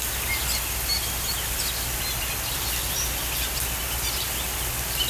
Soundscapes > Nature
Light Rain - June 2025
Recorded with an iPhone XR. Birds were loud as hell this time around.